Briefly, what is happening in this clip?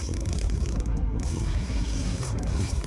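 Steady low rumble of wind and shirt fabric rubbing over the camera's microphone while a spinning reel is cranked, with a faint high whir running under it.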